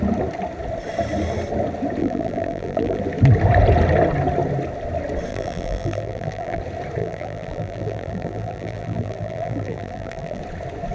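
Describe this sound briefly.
Underwater sound of a scuba diver breathing through a regulator.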